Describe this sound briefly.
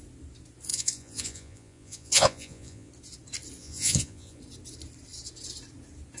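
Hands peeling tape off a recliner's pull cable and handling the cable: scattered faint clicks and crinkles, a dozen or so spread out with quiet between them.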